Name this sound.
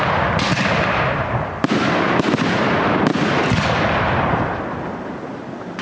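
fireworks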